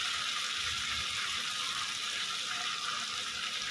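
Oil sizzling steadily in a kadai as potatoes, onion paste and freshly added poppy-seed and chilli paste fry in it: the masala being sautéed.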